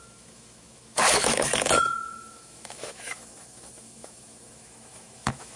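A glass bottle of lively, carbonated homemade kombucha clinks against a drinking glass and rings, then a loud rush of noise lasting under a second comes from the bottle being opened. The glass rings again after it, and there is a small click near the end.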